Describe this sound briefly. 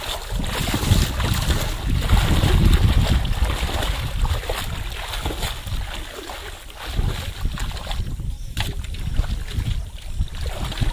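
Wind buffeting the microphone, with water sloshing and splashing as a person wades through shallow pond water.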